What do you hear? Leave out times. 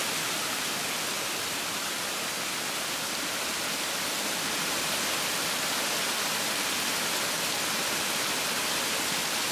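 Small mountain creek cascading over granite rock.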